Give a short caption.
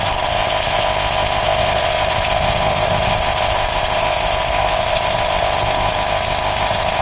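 Homemade tin-can Stirling engine running with a fast, even mechanical beat over a steady whir. It is still turning on leftover heat after its alcohol lamp has been put out.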